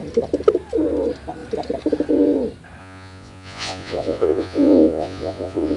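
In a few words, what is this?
pigeon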